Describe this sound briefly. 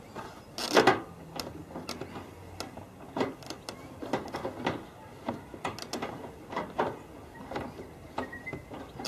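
Irregular clicks and sharp knocks from a socket ratchet and metal panel fixings as bolts on a replacement car front wing are worked and tightened.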